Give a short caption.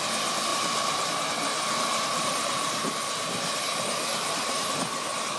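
Bell 206 helicopter running on the ground with its rotor turning: the steady drone of the rotor and turbine with a constant high whine over it.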